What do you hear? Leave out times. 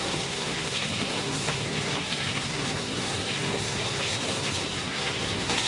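Class 35 Hymek diesel-hydraulic locomotive D7076 hauling the train at speed, its Maybach V16 engine note faint under a steady rush of wind over the microphone held out of the coach window, with the rolling of the train on the track.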